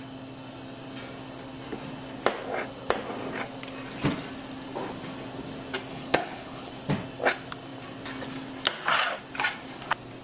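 Irregular sharp knocks and clicks of a metal scraper and utensils on a plastic cutting board as fish paste is worked, over a steady machine hum. A brief sizzle of frying oil comes near the end.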